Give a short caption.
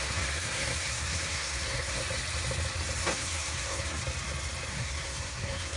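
Onion, garlic and beef sautéing in oil in a pot, a steady sizzle, with clicks and scrapes of tongs stirring them.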